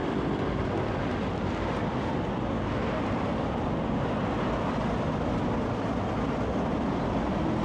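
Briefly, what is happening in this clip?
Steady rumble of passing vehicles in a city.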